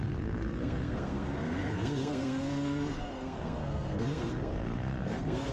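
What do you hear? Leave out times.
Yamaha YZ250 two-stroke single-cylinder motocross bike being ridden hard, its engine revving up and falling back again and again as the throttle is worked.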